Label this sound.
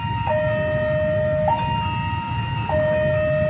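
crossing alarm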